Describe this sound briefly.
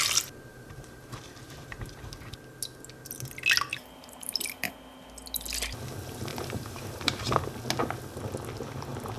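Water from parboiled pork back-bones poured out of a stainless stockpot through a mesh strainer into a stainless steel sink.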